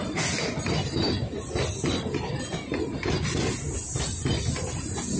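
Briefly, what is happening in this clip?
Narrow-gauge wooden passenger carriages of a steam train rolling slowly past, wheels clacking and clanking irregularly over the rail joints.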